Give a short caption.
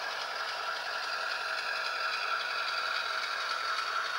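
Athearn model train running on layout track, a BNSF diesel locomotive pulling tank cars: a steady mechanical whir of the locomotive's motor and gearing with the wheels rolling on the rails.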